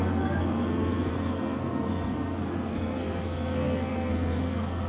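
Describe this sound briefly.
Volvo wheeled excavator's diesel engine running, with hydraulic whine gliding up and down in pitch as the boom and bucket move.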